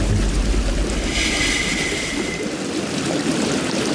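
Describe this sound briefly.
River water running steadily over stones, an even rushing and trickling.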